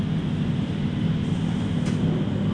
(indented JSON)
{
  "title": "Boulevard Général Jacques, Ixelles, Belgique - Tram 7 and road ambience",
  "date": "2022-05-04 10:00:00",
  "description": "Getting out of the tram, then cars and trucks.\nTech Note : Ambeo Smart Headset binaural → iPhone, listen with headphones.",
  "latitude": "50.82",
  "longitude": "4.39",
  "altitude": "83",
  "timezone": "Europe/Brussels"
}